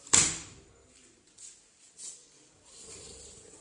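A PVC sliding window sash banging once against its frame as it is slid along its track, a sharp knock about a third of a second in. Two fainter knocks follow.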